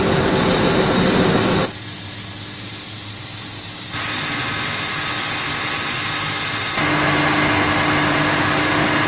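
Steady hiss and hum of distillery equipment, with a low steady tone underneath. The noise changes abruptly in level and character three times, and there are a couple of faint clicks near the end.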